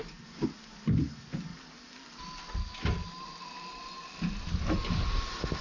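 A few sharp knocks as a shower valve on a braided supply hose is handled. About two seconds in, a steady high whine starts and holds, and a rush of running water joins it about four and a half seconds in.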